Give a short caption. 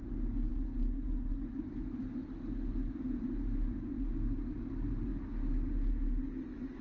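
Steady rumble of wind and tyre noise on a camera riding along a paved bike lane by bicycle, with a few faint clicks.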